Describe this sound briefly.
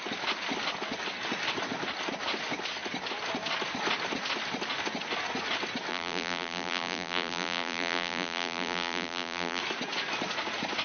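Old engine-driven metal shear running with a fast, steady mechanical clatter while a sheet of metal is fed through its blades.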